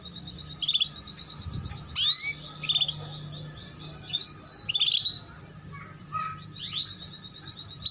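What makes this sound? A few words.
canary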